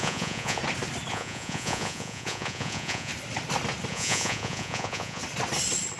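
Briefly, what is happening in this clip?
Passenger coaches of an Indonesian (KAI) local train rolling past close by: a steady rumble of wheels on rail, with a rapid, uneven clatter as the wheels run over rail joints.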